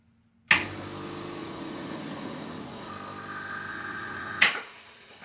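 Gaggia Classic Pro espresso machine pulling a short backflush shot against a blind disc. The brew switch clicks on and the vibratory pump buzzes steadily for about four seconds, its note straining as pressure builds. Then it switches off with a sudden burst of hiss as the three-way solenoid valve vents the pressure and detergent water into the drip tray, fading away over the last second.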